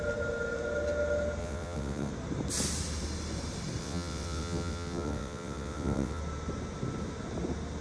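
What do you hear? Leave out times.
Subway train pulling slowly into the platform with a steady low rumble.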